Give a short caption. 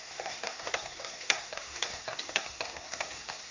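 Yellow squash being spiral-cut on a hand-cranked Spirooli slicer into 5 mm noodles. The blade cutting the squash gives a continual crackle with many small, irregular clicks.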